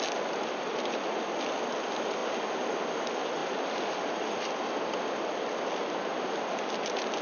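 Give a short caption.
Steady rushing noise.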